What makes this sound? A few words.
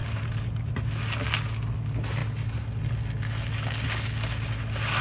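bubble wrap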